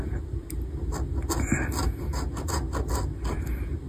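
A metal coin scraping the coating off a paper scratch-off lottery ticket in quick, irregular short strokes, faint.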